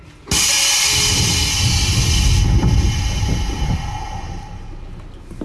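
Compressed air released from a Sotetsu 9000 series commuter train as it comes to a stand at a station: a clunk about half a second in, then a sudden loud hiss of air that eases off over the next few seconds.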